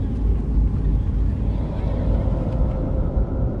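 A low, steady rumble with no clear pitch, and a faint held tone over it in the second half.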